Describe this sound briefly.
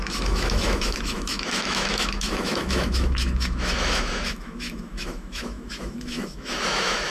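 Hands screwing the parts of a Monorim suspension fork back together: irregular small clicks, rubs and scrapes of the metal parts being handled and turned.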